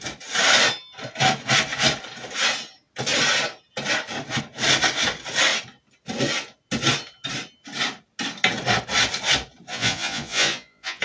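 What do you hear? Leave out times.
A metal scraper scraping and breaking up freeze-dried food on a stainless steel tray: a long run of quick, rasping strokes with short breaks between them.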